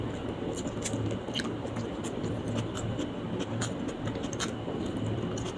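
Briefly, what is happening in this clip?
Close-miked eating sounds: a person chewing roast chicken, with scattered sharp clicks and crackles from the mouth and from fingers handling the food, over a low steady hum.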